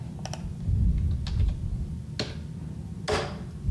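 A few faint clicks from a computer keyboard and mouse, with the loudest, sharpest click a little over three seconds in.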